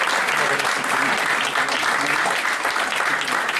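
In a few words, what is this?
applause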